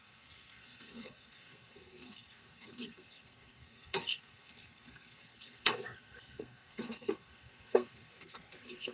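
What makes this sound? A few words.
spatula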